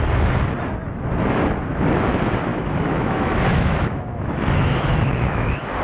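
Airflow buffeting an action camera's microphone during a parachute descent under an open canopy, a loud rushing noise that swells and eases in gusts, with a brief lull a little past the middle.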